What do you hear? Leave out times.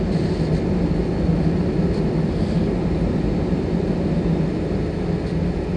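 Inside the cabin of an Airbus A319 taxiing: the jet engines at low thrust give a steady cabin hum with a strong low drone.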